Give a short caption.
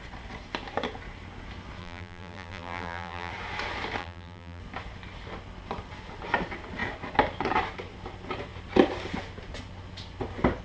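Cardboard kit box being opened by hand.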